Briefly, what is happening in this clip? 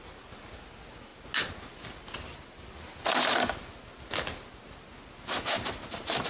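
Irregular rustling and scraping handling noise from a hand-held phone camera being moved and gripped, with a few sharp clicks.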